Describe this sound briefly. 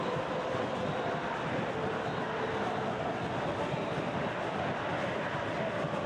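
Large football-stadium crowd chanting and singing together, a steady, dense roar of many voices with drawn-out sung notes that rise and fall slightly.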